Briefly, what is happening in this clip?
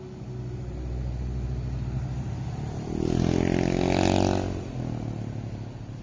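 Road traffic passing: cars and a motorcycle drive by one after another. Their engines build up.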